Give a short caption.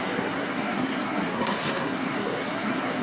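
Steady background noise of a restaurant kitchen, with a few faint, scattered clinks of a metal spoon against a small stainless-steel bowl as salt-baked baby beetroot is spooned onto a plate.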